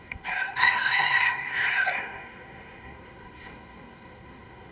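A fowl's loud crowing call, about two seconds long: several stretched, pitched syllables that end on a falling note.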